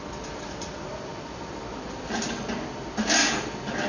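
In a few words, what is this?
vending machine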